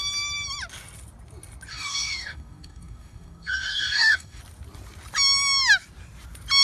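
A young fawn crying in distress: five high-pitched bleats, each held briefly and then dropping in pitch at its end, as it is noosed with a catch pole and pulled out of a hole.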